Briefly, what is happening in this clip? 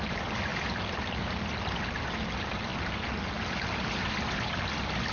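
Water trickling and pouring steadily in a small artificial backyard stream, with a steady low rumble underneath.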